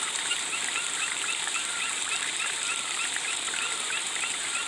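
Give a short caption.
Spring water pouring from small wooden spouts and trickling over stones in a steady splashing hiss. Short chirps repeat in the background throughout.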